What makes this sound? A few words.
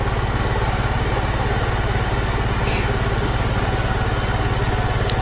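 hum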